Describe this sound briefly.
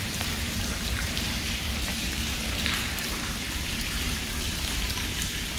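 Water dripping and trickling in a wet brick tunnel: many small drops and splashes over a steady watery hiss, with a faint low hum underneath.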